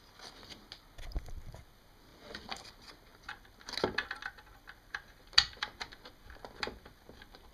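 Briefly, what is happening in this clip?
Irregular small clicks, taps and rustles of hands working drive cables onto a Samsung 850 EVO SSD in its adapter bracket, with a few louder clicks here and there.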